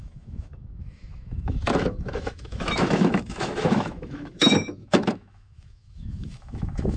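Wind buffeting the microphone, with rustling and clattering, then two sharp metallic clinks with a brief ring about four and a half seconds in.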